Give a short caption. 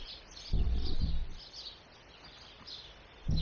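Wild birds singing with repeated short chirps, while wind buffets the microphone in several low gusts.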